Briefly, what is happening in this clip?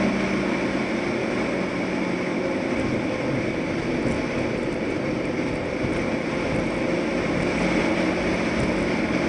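Toyota race truck driving at speed.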